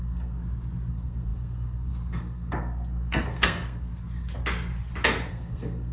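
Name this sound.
painting tools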